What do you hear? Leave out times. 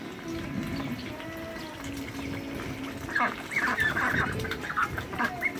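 A flock of domestic ducks quacking and chattering in bouts of rapid short calls, with quieter gaps between the bouts. A faint steady low hum runs underneath.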